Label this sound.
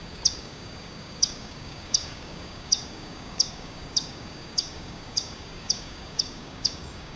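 chirping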